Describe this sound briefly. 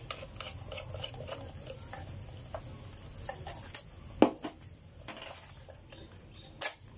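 Plastic parts of a cordless power spray gun being handled and fitted together: many small clicks and rattles.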